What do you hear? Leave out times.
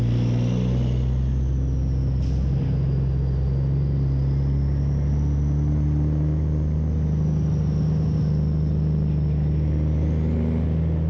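Heavy truck's diesel engine running while the rig drives through traffic, its pitch dropping and picking up again a few times.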